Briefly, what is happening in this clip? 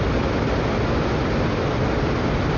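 Steady hiss of rainfall over a city.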